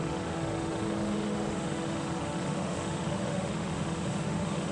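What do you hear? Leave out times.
Claas Jaguar 950 self-propelled forage harvester chopping maize under load: a steady heavy engine drone with a faint high whine over it, and a tractor running alongside.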